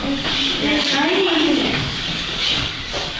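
Indistinct, quiet talk among several people, with one voice rising and falling briefly around the middle.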